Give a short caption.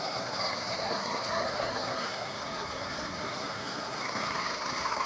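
Model Class 20 diesel locomotive and its coaches running along model railway track: a steady rattling rumble of wheels on the rails. Over it is a thin high whine that slides down in pitch, and the sound changes abruptly several times.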